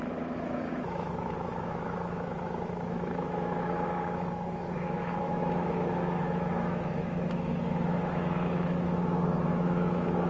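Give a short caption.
Helicopters flying past, a steady rotor and engine drone with a few held tones.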